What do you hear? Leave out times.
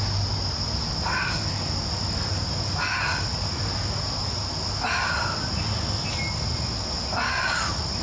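Steady high-pitched insect chorus over a low hum.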